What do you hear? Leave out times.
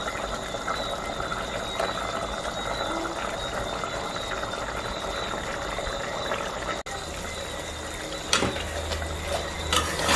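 Water running into a steel sink over an aluminium pressure cooker, a steady rushing hiss.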